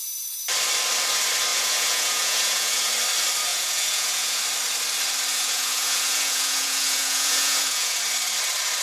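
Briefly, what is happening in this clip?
Circular saw converted from a chop saw, its blade cutting through a plywood tabletop panel with a steady whine.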